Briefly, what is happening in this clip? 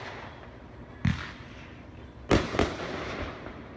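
Trinidad Scorpion 21-shot consumer firework cake firing.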